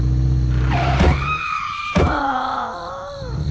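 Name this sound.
rooster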